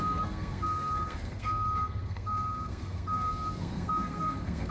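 Clark stand-up forklift's warning beeper sounding repeatedly as the truck moves, short beeps of one pitch a little more than once a second, over a steady faint tone and low rumble.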